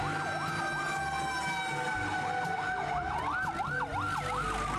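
Fire truck sirens sounding together: a fast yelp sweeping up and down about three times a second, which breaks off for about a second and then returns, over a slower wail that falls and rises again. A low engine hum runs underneath.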